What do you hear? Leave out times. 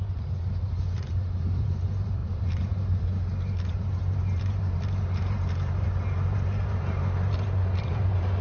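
Low steady rumble of an approaching diesel-led passenger train, growing slightly louder.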